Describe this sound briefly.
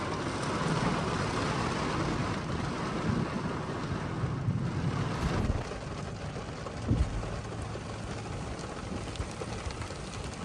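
Driving noise inside the cabin of a Peugeot 3008 Hybrid4 plug-in hybrid SUV on a sport-mode acceleration test run.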